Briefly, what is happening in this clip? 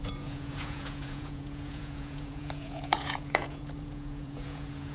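Wire balloon whisk beating cream and sugar in a glass bowl.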